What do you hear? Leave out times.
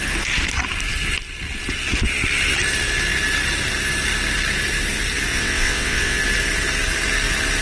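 Turbine helicopter running on the ground with its rotor turning, a steady engine-and-rotor noise with a high turbine whine.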